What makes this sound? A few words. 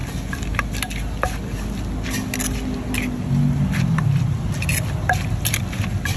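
street ambience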